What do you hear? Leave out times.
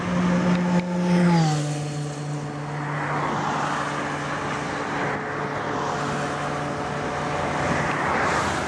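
Road traffic: several cars pass one after another, each swelling and fading.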